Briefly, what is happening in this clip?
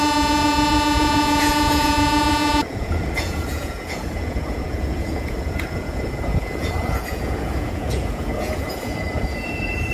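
Indian Railways passenger train running past on the rails with a steady low rumble.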